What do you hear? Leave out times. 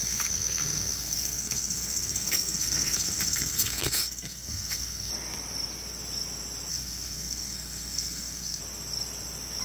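Crickets chirping faintly and steadily in a fast, even pulse.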